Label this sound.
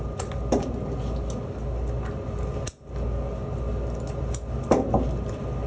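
fish cleaning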